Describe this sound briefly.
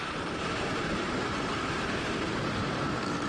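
Motorcycle engine heard from on board, pulling hard several times with its pitch climbing and falling between pulls.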